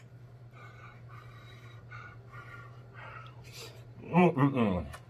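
A man chewing a mouthful of chicken and rice, with soft faint mouth sounds, a breathy exhale about three and a half seconds in, then a loud drawn-out vocal sound near the end, over a steady low hum.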